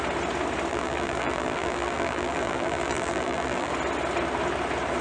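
Older tractor's engine running steadily while its hydraulic three-point hitch lifts the lower arms.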